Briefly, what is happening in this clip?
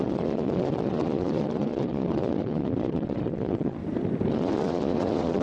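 Wind buffeting the microphone.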